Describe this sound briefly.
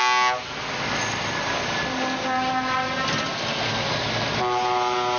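Heavy trucks' diesel engines running as they pull away one after another, with several blasts of truck air horns.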